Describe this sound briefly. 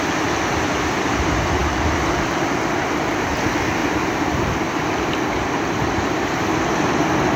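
Ocean surf breaking offshore and washing up a flat sandy beach.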